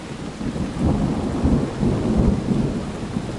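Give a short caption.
A long roll of thunder over steady rain.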